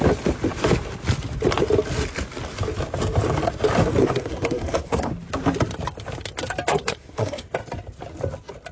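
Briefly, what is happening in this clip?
Trash being rummaged through in a plastic wheelie bin: plastic packaging and bags rustling and crinkling, with small clinks and knocks.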